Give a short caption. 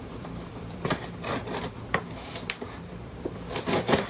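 Knife blade scraping and cutting along the tape and edges of a cardboard box.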